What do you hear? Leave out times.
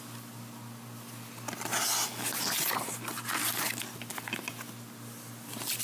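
A plastic DVD case and its paper insert being handled: crinkling and rustling with sharp clicks of the case, in two bouts.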